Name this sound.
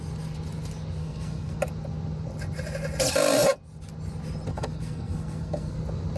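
cordless drill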